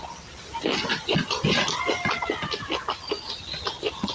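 Close-up eating sounds: a man chewing rice and pork with his mouth open, with irregular wet smacks and clicks of the lips and tongue.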